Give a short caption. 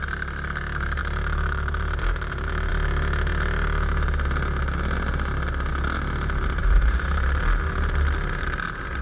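Twin-engine dirt kart's engines running steadily, heard through a camera mounted on the kart, with a heavy low rumble underneath.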